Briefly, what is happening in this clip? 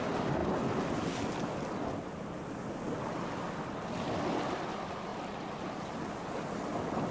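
Sea waves washing and breaking against a rocky shoreline.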